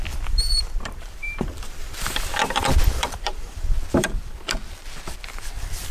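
A metal field gate being opened and passed through: clinks and knocks of the latch and bars, a short high squeak, and a heavier thud about three seconds in, amid footsteps.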